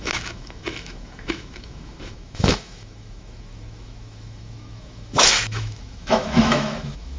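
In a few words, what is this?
cape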